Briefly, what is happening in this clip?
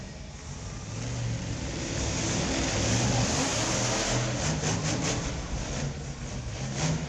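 Monster truck's supercharged V8 engine revving hard and easing off in repeated waves as the truck drives and spins on the dirt.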